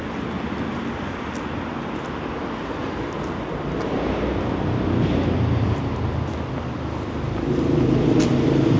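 City street traffic: a motor vehicle's engine rumble grows steadily louder through the second half as it draws near.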